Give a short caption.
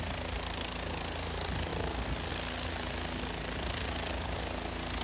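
Light helicopter running close by, its rotor and turbine making a steady, loud sound.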